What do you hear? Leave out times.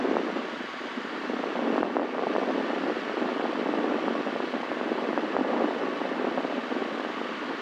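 Steady cabin noise of a Cessna 172 in flight: the engine, propeller and rushing air blend into one even roar.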